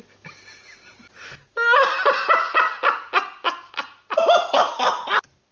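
A man laughing: after a quiet second or two, a run of short laughing pulses, a brief break, then a second, shorter run that stops near the end.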